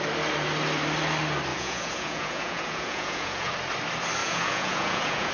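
Road traffic going by: a small pickup and a Mercedes-Benz 1417 heavy truck driving past, with engine hum and tyre noise. A steady low engine drone fades about one and a half seconds in, leaving an even rush of road noise. Two brief high hisses come about one and a half and four and a half seconds in.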